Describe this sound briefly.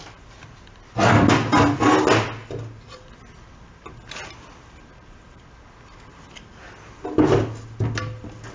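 Hand tools knocking and scraping on a small antique tiller engine as it is taken apart: scattered clanks and clatters of metal parts.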